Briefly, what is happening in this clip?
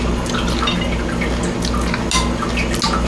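Close-up eating sounds: a metal spoon clicking against a ceramic bowl a handful of times, with wet chewing and lip smacks, over a steady low hum.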